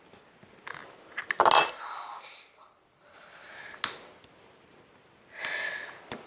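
Metal spoon striking a small plastic tub while crushing sweets: a few light clicks, then one sharp clink about one and a half seconds in that rings briefly, and another lighter clink about three and a half seconds in.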